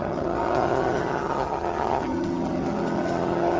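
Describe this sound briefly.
C8 Corvette's 6.2-litre V8 through a Lingenfelter Extreme-S stainless exhaust, accelerating hard.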